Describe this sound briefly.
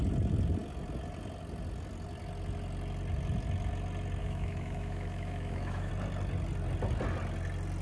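Propane-fuelled TCM forklift engine running while the forklift is driven.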